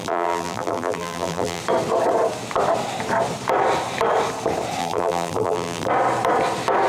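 Stone pestle mashing charred tomatoes in a stone molcajete (Mexican mortar), a rhythmic wet squishing and grinding at about two strokes a second.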